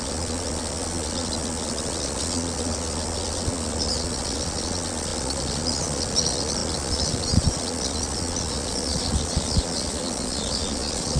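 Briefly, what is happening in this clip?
Summer evening insect chorus.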